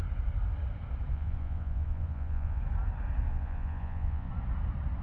Moorlinse, Berlin Buch - near the pond, ambience
14:19 Moorlinse, Berlin Buch